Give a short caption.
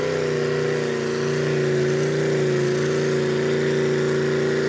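Mud-bogging pickup truck's engine held at high revs as it plows through deep mud, a steady loud drone that wavers slightly in pitch.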